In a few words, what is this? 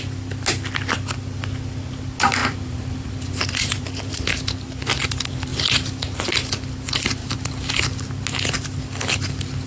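plastic case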